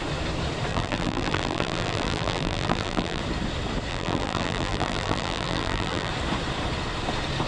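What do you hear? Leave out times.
Carriage of the narrow-gauge Talyllyn Railway running along the track: a steady rumble of wheels on rails.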